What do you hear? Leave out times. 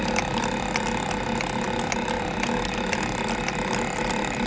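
Mechanical puppet automaton running: a steady mechanical whir with many small clicks as its screw spindle drives a carriage along a track of cams and pawls that work the figures.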